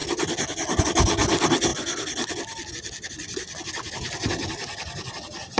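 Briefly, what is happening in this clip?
Coloured pencil rubbing on paper in fast back-and-forth shading strokes.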